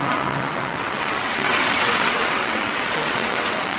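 Steady mechanical noise of workshop machinery running, swelling slightly about two seconds in.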